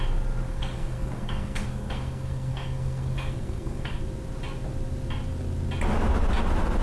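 Wall clock ticking steadily and faintly, about two ticks a second. About five and a half seconds in, a louder hiss of background noise comes up under the ticking.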